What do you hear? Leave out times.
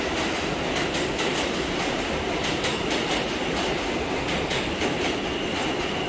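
R160 New York subway trains running through an underground station at speed.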